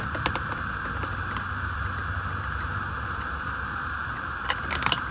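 Ratcheting wire crimper working on a connector: a few faint clicks, then a short quick run of clicks about four and a half seconds in, over a steady low background hiss.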